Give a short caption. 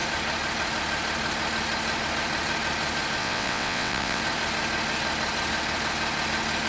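Rear-mounted diesel engine of a Tiffin motorhome idling steadily, heard up close at the open engine compartment.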